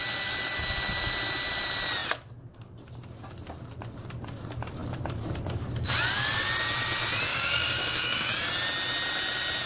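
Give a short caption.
Handheld drill spinning a whisk attachment through cake batter in a metal bowl.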